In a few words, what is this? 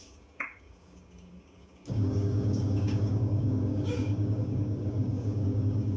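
washing machine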